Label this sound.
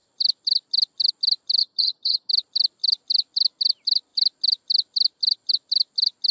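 insect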